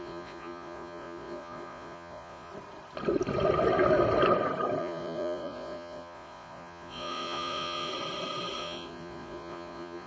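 Scuba diver breathing through a regulator: a gurgling rush of exhaled bubbles about two and a half seconds in, lasting a couple of seconds, then a steady hiss of inhalation through the regulator about six and a half seconds in, lasting about two seconds.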